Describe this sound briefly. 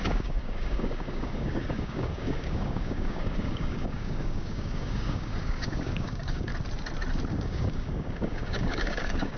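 Wind buffeting the microphone of a mountain biker on the move: a loud, steady rush of air heaviest in the bass.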